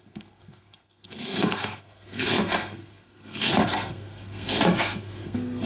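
Chef's knife chopping through tomato and striking a wooden cutting board, four cuts about a second apart.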